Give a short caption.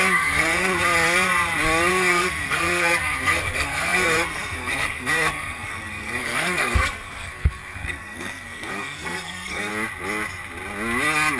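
85cc two-stroke motocross bike engine revving up and dropping back again and again as the rider races and shifts through the gears, heard from a helmet-mounted camera with rushing wind noise underneath.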